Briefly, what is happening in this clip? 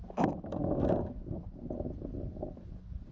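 Handling noise in a plastic kayak while a small fish is unhooked by hand.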